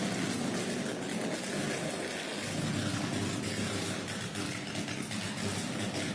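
Overhead electrical wire short-circuiting and arcing, wet from rain: a loud, steady crackling buzz.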